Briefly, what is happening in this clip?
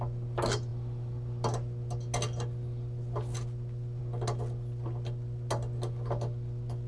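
Irregular metallic clicks and taps of a hand tool working on an aluminum cylinder head to free a broken exhaust stud, a few of them sharper, over a steady low hum.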